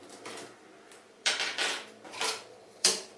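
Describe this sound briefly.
Clear acrylic quilting ruler being picked up and set down on a tabletop while a denim strip is handled: a few short clacks and rustles.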